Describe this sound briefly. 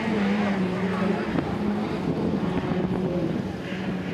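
Peugeot 106 rally car's four-cylinder engine revving up and down repeatedly through gear changes and lifts as it is driven hard.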